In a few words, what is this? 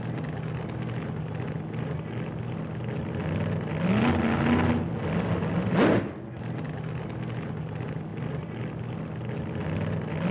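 engine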